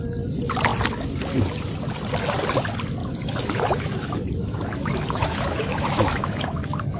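Swamp water sloshing and splashing around a person's legs as they wade through it, with small irregular splashes throughout.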